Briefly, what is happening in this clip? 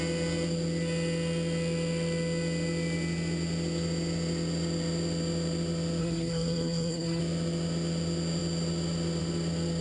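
Haas Super Mini Mill 2 CNC mill running a clean-up milling pass.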